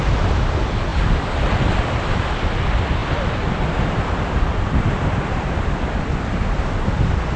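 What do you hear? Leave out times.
Small Caribbean Sea waves breaking and washing up onto a sandy beach, a steady surf wash, with wind buffeting the microphone.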